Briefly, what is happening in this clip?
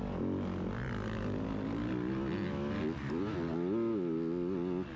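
Yamaha motocross bike engine heard from onboard, revving up and dropping back over and over as the rider works the throttle and gears around a dirt track. It is loud throughout, with brief drops when the throttle is shut.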